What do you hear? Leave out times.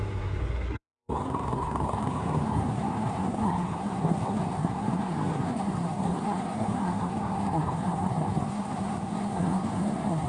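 Steady mechanical motor running noise from toy farm machines.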